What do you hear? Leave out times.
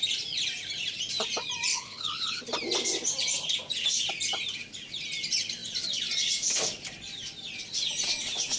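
Chickens clucking in a coop, over a constant chatter of many short, high-pitched chirps.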